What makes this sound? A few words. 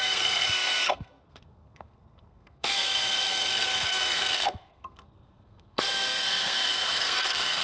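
air ratchet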